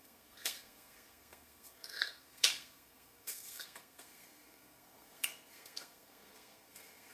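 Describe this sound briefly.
A person making several sharp, short clicks at irregular intervals.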